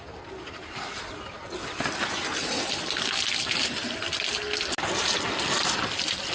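Small leaves being washed by hand in water: splashing and sloshing with irregular clicks and rustles, starting about two seconds in.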